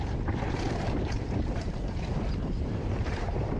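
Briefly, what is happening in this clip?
Downhill mountain bike descending a rocky dirt trail at speed: heavy wind buffeting on the microphone over the rumble of tyres on dirt and rock, with frequent knocks and rattles as the bike hits bumps.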